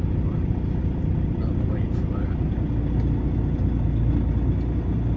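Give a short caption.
Semi truck's diesel engine idling steadily, heard from inside the cab as a continuous low rumble.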